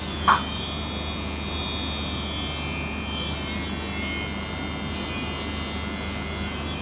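Cordless electric hair trimmer running with a faint, steady buzz as it trims around the ear. There is a brief sharp squeak about half a second in.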